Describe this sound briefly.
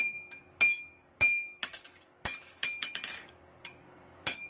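Hand hammer striking red-hot leaf-spring steel on an anvil, forging it out.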